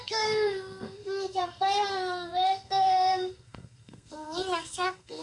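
A toddler singing in long, high held notes that waver slightly, phrase after phrase with short breaks, then a pause about three seconds in and a shorter, wobbling phrase near the end.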